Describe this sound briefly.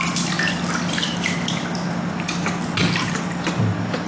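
Water splashing and dripping in a stainless steel basin as a hand scoops and pours water over a newborn baby monkey, in many short irregular splashes. A few brief high squeaks from the baby monkey come in between.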